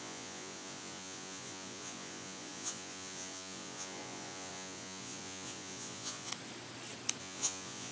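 Yarn rustling and knitting needles being worked while purling stitches, with a few light clicks of the needles, most of them in the second half.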